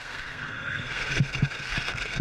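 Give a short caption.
Skis scraping and hissing over packed snow with wind buffeting the microphone during a downhill run, the rush swelling and easing with each turn. Scattered sharp knocks come through it.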